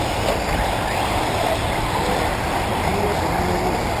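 Electric 1/8-scale off-road RC buggies racing at a distance: faint, short rising and falling motor whines over a steady hiss.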